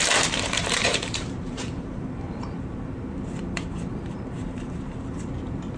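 Trading cards being handled and slid against one another: a few quick rustling strokes in the first second and a half, then only faint scattered clicks.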